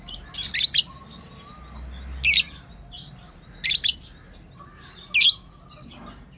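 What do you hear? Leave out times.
Rosy-faced lovebirds chirping.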